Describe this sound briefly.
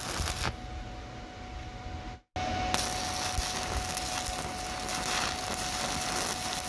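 Stick-welding arc with a 7018 electrode, crackling and sizzling steadily over a faint steady whine.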